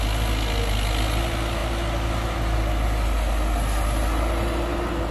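Heavy diesel engine of construction machinery running steadily with a deep, even drone.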